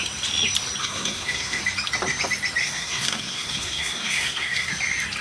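Steady chorus of crickets chirping at a high pitch, with a few light clicks of chopsticks against porcelain bowls.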